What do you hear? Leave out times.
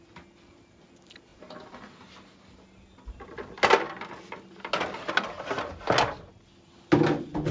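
Irregular knocks and clatter of objects being handled and bumped.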